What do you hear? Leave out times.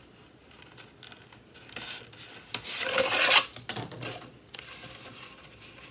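Blue masking tape being cut, stuck and rubbed down over the open end of a cardboard tube: quiet scattered clicks and rustles.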